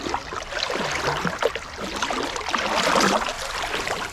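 Shallow seawater splashing and lapping at the shore in quick, irregular splashes, louder about three seconds in.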